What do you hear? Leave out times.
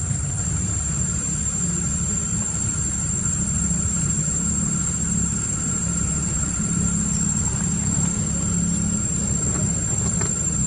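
Tropical insects droning in the trees: one high, unbroken whine over a low steady rumble, with a few faint clicks.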